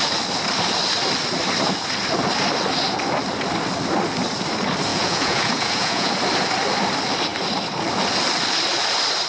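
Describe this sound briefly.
Wind rushing over the camera microphone and skis hissing and scraping on groomed snow during a downhill run.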